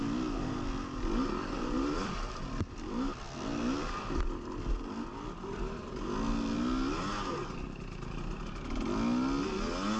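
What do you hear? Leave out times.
Husqvarna TX300 two-stroke dirt bike engine revving up and down over and over as it is ridden hard, the pitch sweeping up on each burst of throttle and dropping off between.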